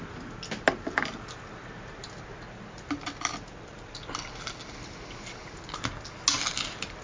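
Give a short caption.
Metal tongs clicking and clanking against a smoker's wire rack and a plate as raw chicken is lifted onto the grate.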